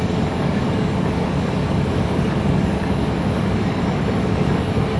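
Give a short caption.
Caterpillar C13 diesel engine of a NABI 40-foot transit bus running under way, heard from inside the bus.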